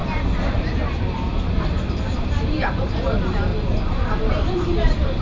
Changning District, Shanghai - Line 4 (Shanghai Metro)
from Zhongshan Park Station to Yishan Road Station, Binaural recording, Zoom H6+ Soundman OKM II
Shanghai, China